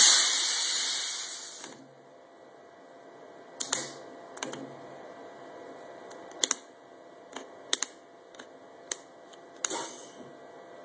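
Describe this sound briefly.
Custom air-ride system on a 1961 VW Beetle hissing as air rushes through its valves into or out of the Monroe air shocks.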